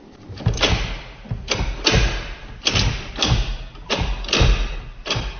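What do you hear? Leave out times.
Ford Focus ST manual gear lever being run through the gears with a Mountune quick-shift and short-throw shifter fitted.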